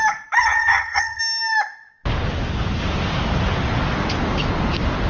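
A rooster crowing: one cock-a-doodle-doo of several notes ending in a long held note, cut off suddenly about two seconds in. Steady surf noise follows.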